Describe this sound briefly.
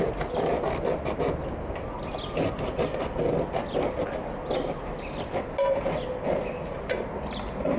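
Walnuts being grated on a conical metal box grater held against a wooden board.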